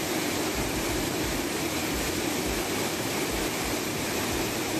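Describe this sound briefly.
Waterfall crashing onto rocks: a loud, steady rush of falling water.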